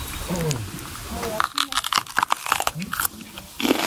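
A person biting and chewing a freshly picked raw green pepper: a quick run of sharp crunches starting about one and a half seconds in.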